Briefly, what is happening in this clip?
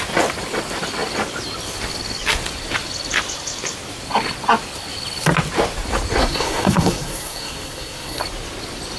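Irregular knocks and taps, some in quick clusters, over an insect's steady high chirring.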